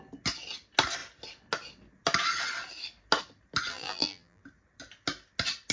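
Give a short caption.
Plastic food-processor bowl clattering and knocking against a ceramic dish as crushed chickpeas are tipped and scraped out of it. The knocks are irregular and many.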